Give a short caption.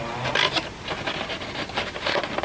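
Gloved hands handling a cardboard model-kit box.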